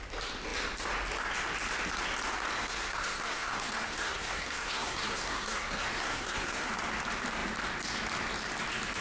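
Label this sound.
audience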